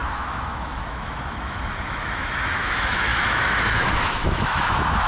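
A steady rushing noise that swells to a peak about three and a half seconds in and then eases, with a few low knocks just after the peak.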